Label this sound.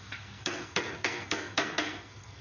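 hammer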